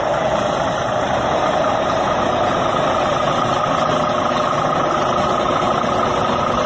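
DAF XF 460 tractor unit's diesel engine running at low revs as the truck drives slowly and comes closer, with a steady high whine that grows stronger about halfway through.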